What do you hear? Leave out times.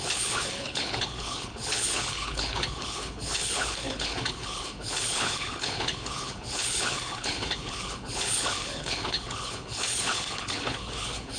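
1972 Heidelberg windmill platen press running, hot foil stamping sheets of card. It makes a rhythmic mechanical clatter of gripper arms, feeder and platen.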